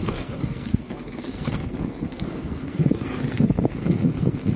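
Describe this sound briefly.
Specialized Status 160 mountain bike rolling over rough trail: a steady rumble of tyres on dirt with dense rattling and clicking from the bike's parts, and wind on the microphone.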